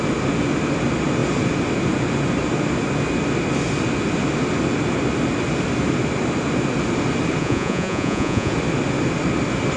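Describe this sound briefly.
Blown-film extrusion line running HDPE film.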